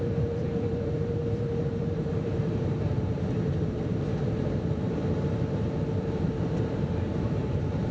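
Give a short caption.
Airbus A320 cabin noise from a seat over the wing in flight: a steady rush of air and engine noise with one steady droning tone running through it.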